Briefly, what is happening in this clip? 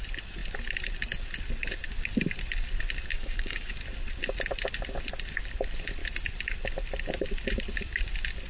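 Underwater sound on a shallow coral reef: a steady low rumble of moving water with scattered sharp clicks and crackles throughout.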